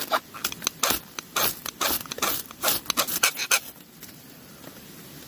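A quick run of short scraping and rubbing strokes, about three a second, that stops about four seconds in.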